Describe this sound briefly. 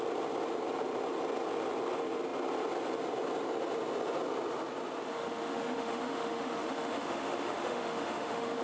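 Steady mechanical drone with a constant humming tone, as of a motor or fan running, unchanging throughout.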